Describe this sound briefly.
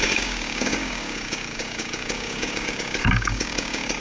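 Off-road dirt bike engine running and revving up and down while riding, broken by several sharp thumps.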